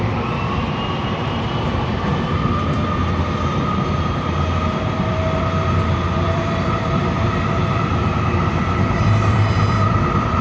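Train running at speed, heard from inside the passenger car: a steady rumble and rush of wheels on rail with a faint whine that rises slowly in pitch as it gets a little louder.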